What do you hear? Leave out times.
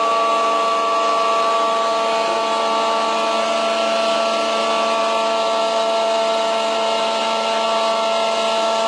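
Workshop machine running steadily, a constant motor whine made of several steady tones.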